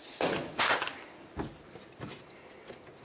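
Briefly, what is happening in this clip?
Sharp metallic clicks and knocks from the caliper bracket bolts and the ratchet as the bolts come out.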